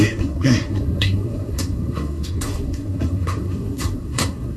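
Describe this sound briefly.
Metal spoon clinking and scraping in a stainless steel bowl of rice soaked in water.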